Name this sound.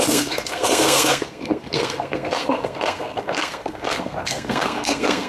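eating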